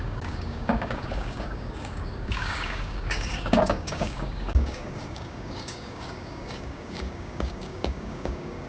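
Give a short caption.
Fresh corn kernels scraped off the cob with a small hand-held metal scraper in short, irregular strokes, the shredded kernels dropping onto a steel tray.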